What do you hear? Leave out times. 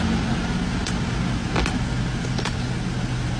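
Steady low rumble of a moving car heard from inside the cabin.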